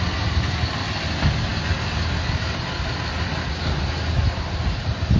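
Flatbed tow truck's engine running as it drives slowly past and pulls away, a steady low rumble.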